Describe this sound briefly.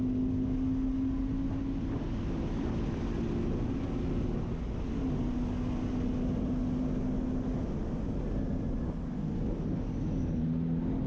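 Sports car's flat-four engine heard from inside the cabin under hard acceleration on a track lap, its pitch climbing through each gear and dropping back several times at shifts and braking for corners, over steady tyre and road noise.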